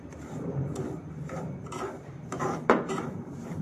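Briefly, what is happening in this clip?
Slotted metal spatula scraping and stirring semolina in oil around a stainless steel pan, roasting it over low heat. Irregular scrapes with metal knocks.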